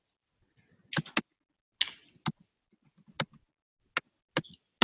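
Slow, irregular computer keyboard keystrokes, about eight separate clicks spread across a few seconds, typed while notes are entered into a shared document.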